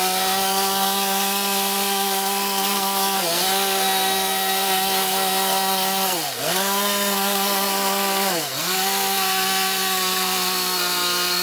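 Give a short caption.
Stihl two-stroke chainsaw running at high revs while carving into a pine log.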